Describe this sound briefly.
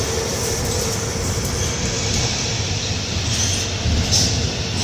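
Cabin noise of a 2022 New Flyer Xcelsior XD40 diesel city bus under way: a steady low engine drone mixed with road noise, with a few brief clicks.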